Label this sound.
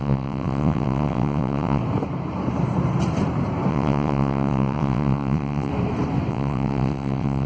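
car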